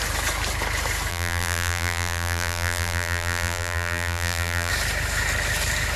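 An engine idling steadily with a low, even rumble and a faint steady whine above it.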